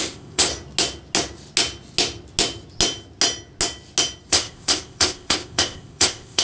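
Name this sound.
hammer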